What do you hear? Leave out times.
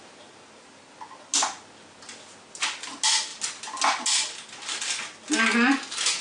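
Stainless-steel cookie press being worked.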